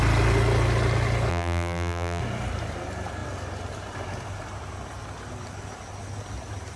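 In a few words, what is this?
vehicle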